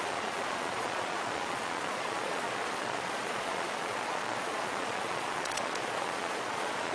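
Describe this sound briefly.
River rapids rushing over and between rocks, a steady unbroken wash of water noise.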